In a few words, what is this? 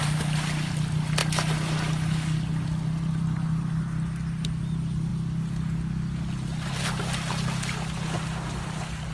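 water splashing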